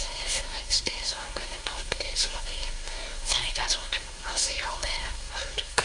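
Whispering, with no clear voiced words, over a steady low hum.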